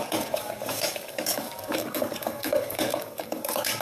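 A steel spoon stirring thick masala paste in a stainless steel pressure cooker, with irregular clinks and scrapes of metal on metal.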